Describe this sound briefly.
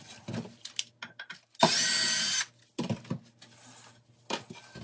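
Drill press running, its twist bit boring through a black iron pipe floor flange.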